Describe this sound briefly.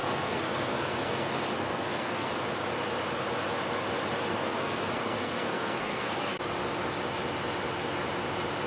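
Large stationary diesel generator engines running, a loud, steady din with a fast even pulse beneath it.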